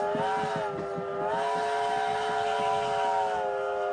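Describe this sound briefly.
Southern Pacific desert five-chime steam whistle on steam locomotive V&T 29, blown in two long blasts.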